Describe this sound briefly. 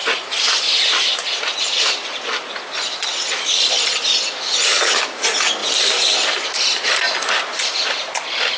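Close-up eating sounds: crunchy chewing of food with wet mouth smacks and many small clicks.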